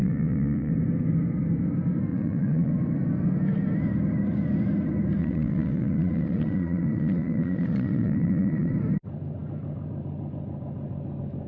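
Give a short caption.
Steady truck engine sound running for the scale RC tow truck, low and even.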